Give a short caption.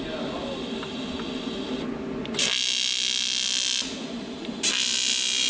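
TIG welding arc buzzing on an aluminium engine side cover, in three runs.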